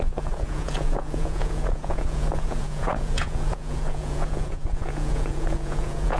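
Close-miked chewing and wet mouth smacks of someone eating soft chocolate crepe cake, with many short irregular clicks over a loud, steady low hum and rumble from the microphone.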